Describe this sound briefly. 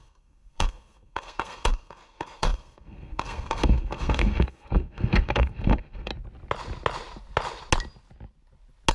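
Handgun firing a long string of shots, dozens in all, singly and in quick pairs with short pauses, as the shooter engages targets through a practical-shooting stage. Rustling noise fills several stretches between the shots.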